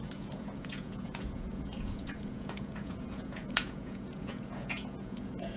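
A person chewing boneless fried chicken close to the microphone: soft, wet squishing mouth sounds with scattered small clicks, and one sharper click about three and a half seconds in.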